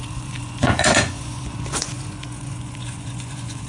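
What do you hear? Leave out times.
Jalebi batter sizzling as it deep-fries in oil.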